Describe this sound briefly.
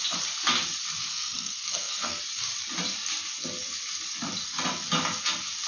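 Chopped onions sizzling in butter and oil in a nonstick frying pan, with a steady hiss and frequent short scrapes and taps as a slotted spatula stirs them against the pan.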